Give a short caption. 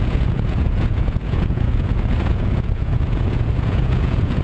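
Honda CB500X motorcycle cruising at a steady speed: a constant rumble of wind buffeting the microphone and road noise, with the 471 cc parallel-twin engine running underneath.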